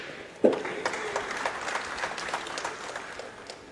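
A shot steel pétanque boule lands on the gravel terrain, and about half a second later it strikes another boule with a sharp metallic clack that rings briefly. The crowd then applauds for about three seconds, fading toward the end.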